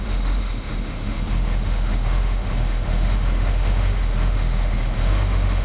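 A 1982 Ford L8000 dump truck's diesel engine idling steadily just after a cold start. The sound dips briefly near the start, then settles into an even run.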